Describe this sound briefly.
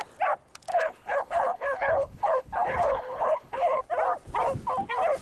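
Beagle hounds baying on a rabbit's scent trail.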